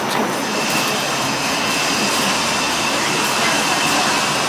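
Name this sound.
engine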